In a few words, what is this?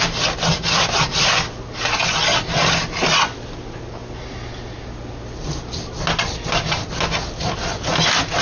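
carving knife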